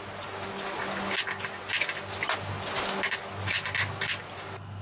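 Kitchen knife cutting small taro corms in half on a wooden cutting board: sharp knocks of the blade meeting the board, eight or so in quick succession from about one and a half seconds in, over a low steady hum.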